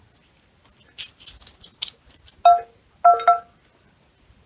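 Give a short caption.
Small knife cutting and scraping food over a metal pan: faint scattered crunches and scrapes.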